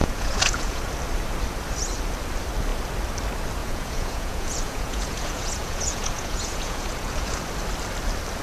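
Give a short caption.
Steady rush of a wide, fast river flowing over stones.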